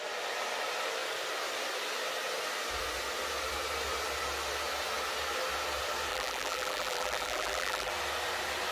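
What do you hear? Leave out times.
Handheld hair dryer running steadily, blowing wet acrylic paint across a canvas in a Dutch pour.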